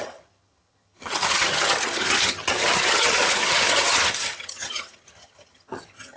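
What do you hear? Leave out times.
Plastic packaging crinkling and rustling as a laptop-dock power brick is unwrapped from its bag: a few short rustles.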